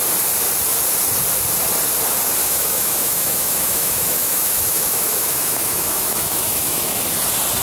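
Waterfall pouring down a rock face, a steady, even rush of falling water with no change in strength.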